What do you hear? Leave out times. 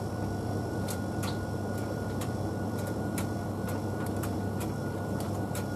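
Tumble dryer running on a timed dry programme: a steady low hum from the motor and drum, with a faint steady whine. Scattered light clicks and taps come from the load tumbling in the drum.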